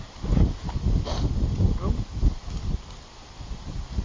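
Rustling and irregular dull thumps from a tree climber shifting against the trunk and his harness gear, close to the microphone.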